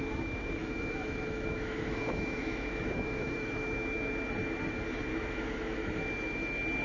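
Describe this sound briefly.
Indian Railways electric locomotive running its cooling blowers and electrics: a steady hum with a high whine held on one pitch throughout.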